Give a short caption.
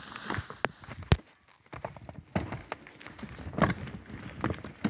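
Mountain bike rattling and knocking as it rolls fast over a bumpy dirt singletrack, with tyre noise on the ground.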